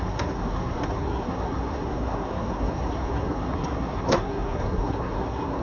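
Steady background hiss with a few light clicks and one sharp click about four seconds in, as a kids' bike is turned and re-clamped in a repair workstand.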